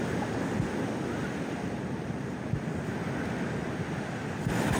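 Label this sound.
ocean waves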